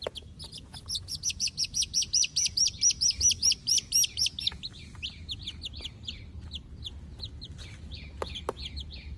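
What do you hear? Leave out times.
Young chicks peeping.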